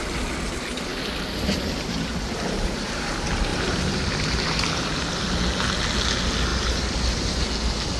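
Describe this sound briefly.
Heavy rain falling in a steady hiss, with a low rumble underneath.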